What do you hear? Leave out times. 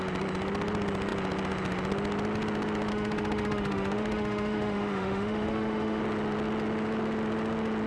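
Electric motor and propeller of a small battery-powered drone in cruising flight: a steady buzz over a loud rushing of wind.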